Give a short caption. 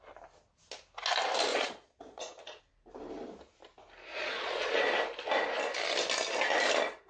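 Playmobil plastic fence sections being handled and snapped together on a laminate floor.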